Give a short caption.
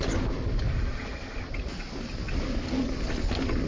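Mountain bike rolling along a dirt trail: wind buffeting the microphone and tyre rumble.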